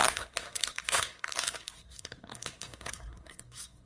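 Wrapper of a Topps Series 1 baseball card value pack crinkling and tearing as it is opened by hand. The loudest crinkles come in the first second or so, then lighter ones.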